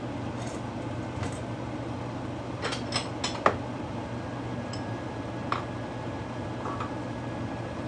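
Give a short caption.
Glass or crockery clinking a few times in a kitchen over a steady low hum.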